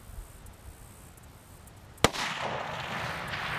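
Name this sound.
rifle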